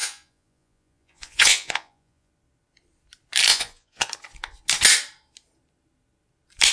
Racking the slide of my 9mm Taurus G2c. Recorded indoors using a Blue-Yeti microphone. Cleaned in Audacity.